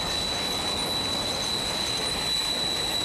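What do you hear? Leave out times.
Locomotive cab noise of Valley Railroad No. 3025 running along the line.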